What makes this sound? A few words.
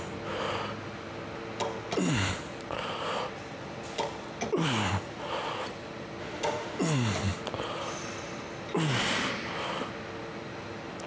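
exhale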